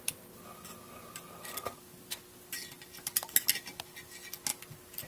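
Light metallic clicks and clinks of steel parts in a Marlin 1895 lever-action receiver as a small tool works the carrier loose and it is drawn out. The clicks are scattered, with a quick cluster about three and a half seconds in.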